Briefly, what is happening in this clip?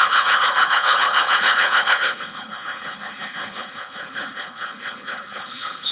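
Sound decoder of a Trix E 991 model steam locomotive.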